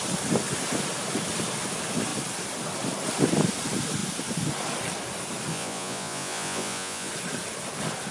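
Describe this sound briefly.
Dog sled gliding over packed snow: a steady hiss of the runners with wind rushing over the microphone. A few knocks and thumps come through.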